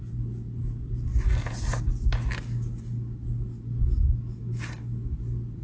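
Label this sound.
marker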